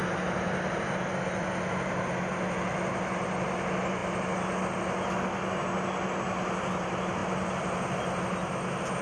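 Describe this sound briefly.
Sakpattana KM-D No.2 combine harvester running while harvesting rice: its 220 hp turbo diesel engine and threshing machinery give a loud, steady hum.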